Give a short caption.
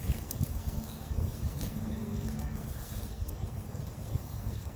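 Several guinea pigs chewing kale and grass: a rapid patter of small crunching clicks over a low rumble.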